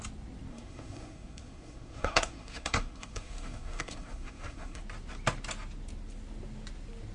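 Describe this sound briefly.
Small screwdriver turning out the screws of a Toshiba Satellite C660 laptop's plastic bottom cover.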